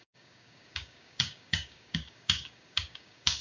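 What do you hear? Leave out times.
Low room hiss.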